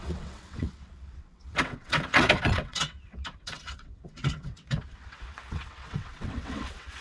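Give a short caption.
Handling noises of a person moving about and arranging things in a small log dugout: knocks and bumps on wood with rustling of clothing and objects.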